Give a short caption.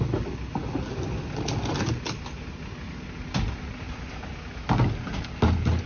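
McNeilus rear-loader garbage truck's diesel engine running steadily, with repeated bangs and knocks as plastic trash carts are tipped and rapped against the rear hopper.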